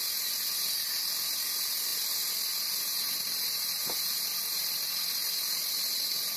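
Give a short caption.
Large sawmill band saw running and cutting through a wooden block, a steady high hiss.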